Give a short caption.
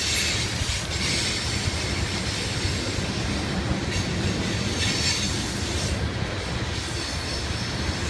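BNSF coal train's hopper cars rolling past with a steady rumble of wheels on rail. High-pitched wheel squeals come and go over it.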